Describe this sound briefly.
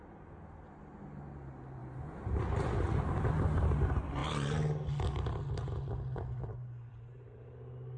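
BMW M5 F90's twin-turbo V8, fitted with a valvetronic catback exhaust and catless downpipes, accelerating hard several times, its pitch climbing and falling with each pull. Several sharp cracks come off the exhaust between the pulls.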